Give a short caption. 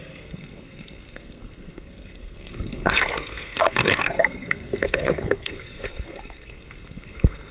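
Seawater splashing and sloshing against a waterproof camera as it bobs at the surface and dips under, in several loud bursts.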